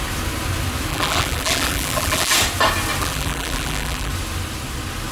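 Lamb frying in a pan and being stirred, sizzling in short bursts with some clatter of the pan, mostly in the first half. A steady low machinery hum runs underneath.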